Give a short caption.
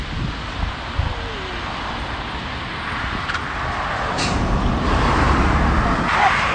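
Road traffic running past on a bridge, with wind buffeting the microphone.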